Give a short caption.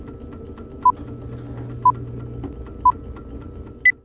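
Film-leader countdown effect.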